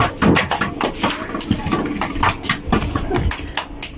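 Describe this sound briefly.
A small plastic ball kicked around on a concrete floor, with footsteps: irregular short taps and thuds.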